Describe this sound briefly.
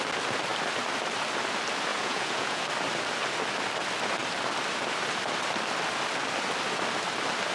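Steady rain falling on a camp tarp, with many single drops striking close by.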